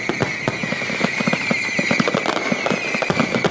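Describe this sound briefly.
Aerial fireworks display: a dense, continuous volley of bangs and crackles from bursting shells.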